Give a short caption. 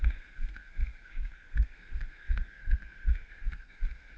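A runner's footfalls jolting a carried camera.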